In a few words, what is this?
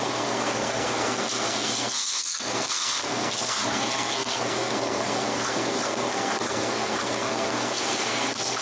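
fountain pen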